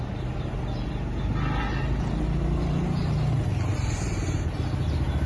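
Motorcycle engine running as the bike rides slowly up and draws near, getting louder toward the end.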